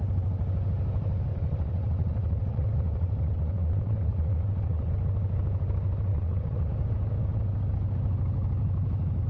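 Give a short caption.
Harley-Davidson Breakout's V-twin engine running at low, steady revs as the motorcycle is ridden slowly, heard from the rider's seat as a continuous deep rumble.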